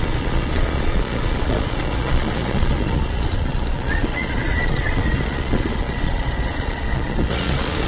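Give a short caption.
Motorbike engine running steadily while riding, with wind rumbling on the microphone.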